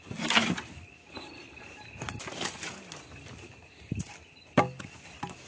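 Footsteps crunching through dry brush and twigs, with scattered cracks and knocks, the sharpest about four and a half seconds in. A steady insect trill runs underneath.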